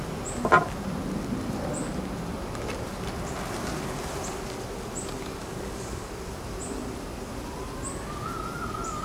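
Honeybees buzzing in a steady hum over an open hive as a frame of comb is lifted out, with a single sharp knock about half a second in.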